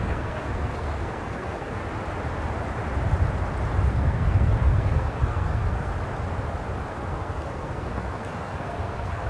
Ozone National Forest - Ozone Recreation Area & Campground
Sounds of the Ozone Recreation Area & Campground inside the Ozone National Forest. The wind started to pickup so the sound of the wind in the trees can be heard.